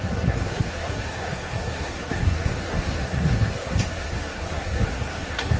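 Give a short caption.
Close-up eating sounds: fingers picking through fish curry on a metal plate, a few small clicks, and chewing. Under them runs a steady mechanical hum.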